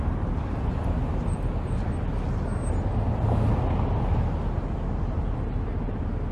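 Busy city street traffic: vehicles and tyres running steadily.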